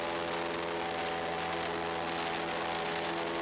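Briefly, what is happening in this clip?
Airboat's engine and air propeller running loud and steady with the boat under way, an even drone with a rushing hiss over it.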